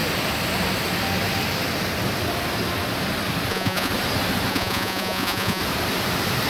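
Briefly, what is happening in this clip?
Steady rushing and splashing of water from a small artificial rock waterfall spilling into a pool.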